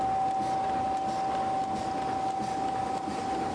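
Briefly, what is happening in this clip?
Tymi Ustar-102 UV spot coater running: a steady mechanical hum and rush with one constant whine.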